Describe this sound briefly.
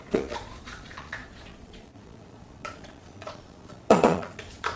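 Kitchen clatter.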